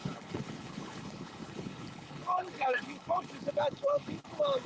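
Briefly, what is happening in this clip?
Wind buffeting the microphone and water splashing along the hull of a 22-foot Chrysler sailboat under way, in irregular gusts.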